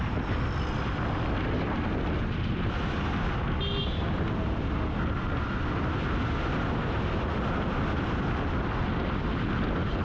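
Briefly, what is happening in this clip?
Riding a motorcycle through city traffic: the engine runs steadily under wind and road noise.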